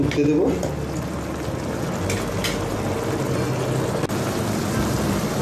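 Mola fish in a thin mustard gravy simmering in a wok, a steady bubbling and sizzling with a few faint clicks.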